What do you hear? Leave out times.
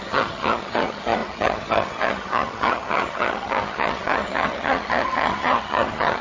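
GWR Manor-class 4-6-0 steam locomotive 7827 Lydham Manor working a train.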